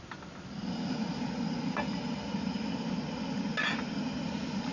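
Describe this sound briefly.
Portable gas camp stove: a click.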